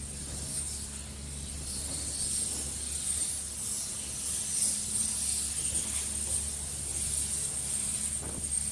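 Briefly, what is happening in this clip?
Passenger train running, a steady low rumble under a rushing hiss that grows louder.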